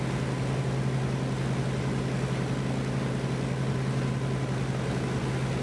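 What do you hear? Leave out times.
Rolls-Royce Griffon V12 engine of a P-51 Mustang running steadily on a ground test run, propeller turning, on the first run of the freshly rebuilt engine.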